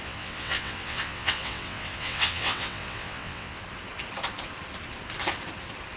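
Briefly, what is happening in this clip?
Foil wrapper of a trading-card pack crinkling and tearing open by hand.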